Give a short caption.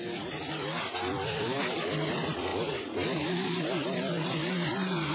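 Small engine of a garden power tool running, its pitch wavering up and down under load.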